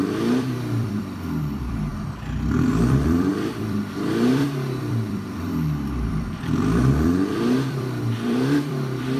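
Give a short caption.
Mitsubishi Montero Sport engine with an aftermarket exhaust, free-revved repeatedly while standing still.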